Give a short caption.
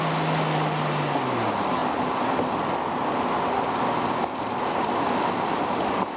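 Volkswagen Golf VR6 engine running under way, with road noise.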